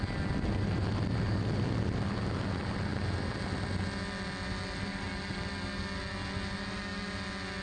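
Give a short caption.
DJI F550 hexacopter's six brushless motors and propellers droning in flight, heard through the camera mounted on the craft, with their pitch drifting up and down as the throttle changes.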